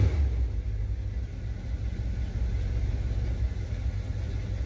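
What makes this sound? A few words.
car engine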